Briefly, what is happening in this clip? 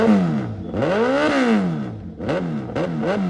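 2022 Suzuki Hayabusa's inline-four revved repeatedly at standstill through a loud full-system aftermarket exhaust. It gives three quick blips.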